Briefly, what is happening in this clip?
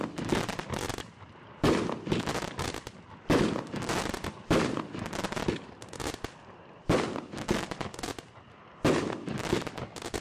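A 16-shot, 200-gram consumer firework cake firing its shots in steady succession.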